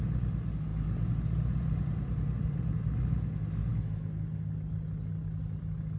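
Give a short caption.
Diesel engine of heavy earthmoving machinery running steadily.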